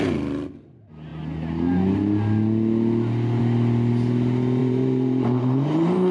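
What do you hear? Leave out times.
Car and truck engines revving hard during burnouts, with tyres spinning on pavement.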